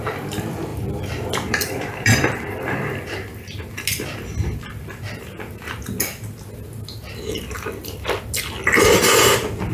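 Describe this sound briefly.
Metal fork and spoon clinking and scraping against a ceramic plate while spaghetti is twirled, in scattered bursts with quieter gaps between.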